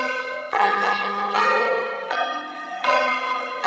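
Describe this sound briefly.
A peal of church bells rung in the Bolognese manner.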